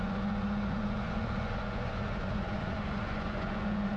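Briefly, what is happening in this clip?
Adventure motorcycle engine running at a steady, unchanging pitch while riding a dirt road, over a constant low rumble of wind and road noise.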